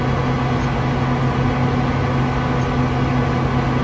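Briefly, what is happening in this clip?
Steady, unchanging hum and hiss of a running desktop computer, its fans and power supply droning at a constant low pitch under a memory stress test.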